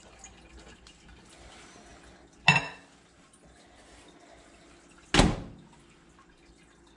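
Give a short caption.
Microwave door being handled.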